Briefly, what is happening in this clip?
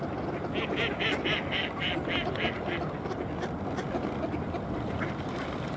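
Mallards quacking.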